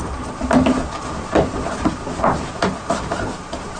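Plastic trim ring being pressed by hand onto a Kenwood subwoofer's frame, giving several sharp clicks and knocks as it seats.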